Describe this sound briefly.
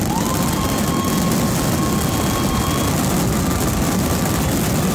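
Fireworks finale barrage: aerial shells launching and bursting so densely that the reports merge into one continuous low rumble with no gaps. A few brief thin whistling tones rise over it.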